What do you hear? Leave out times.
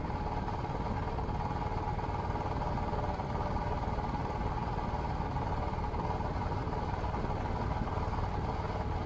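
Royal Enfield Classic 500's single-cylinder engine running through a Hitchcock's aftermarket exhaust, the motorcycle cruising at a steady speed with an even, unbroken exhaust note.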